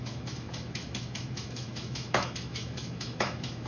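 Quick, light tapping, about six taps a second, dabbing a thin paper napkin down onto a small wooden pallet wet with Mod Podge, with two louder taps in the second half.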